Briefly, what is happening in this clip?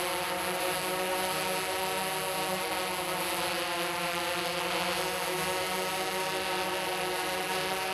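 Tarot X8 coaxial octocopter's eight electric motors spinning DJI 1552 propellers in flight, a steady multi-toned buzz.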